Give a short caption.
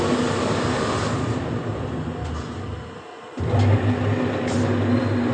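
Bar-bending machine running with a steady hum that drops out briefly several times, with sharp metallic clinks as a steel flat bar is set against the bending pin and bent.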